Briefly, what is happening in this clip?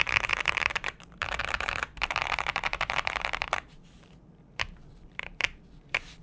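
Typing on a QK65 mechanical keyboard fitted with lubed Boba U4T tactile switches on a POM plate with foam inside.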